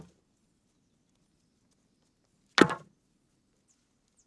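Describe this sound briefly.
Wooden and bamboo poles dropped onto a pile on the ground, each landing with a sharp knock.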